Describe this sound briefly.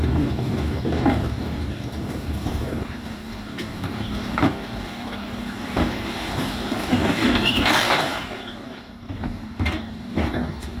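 Refuse truck running at idle while its rear Terberg electric bin lift tips wheelie bins into the hopper.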